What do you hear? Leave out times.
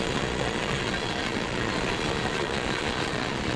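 Empty coal hopper cars of a freight train rolling past at speed: a steady, unbroken noise of steel wheels running on the rails.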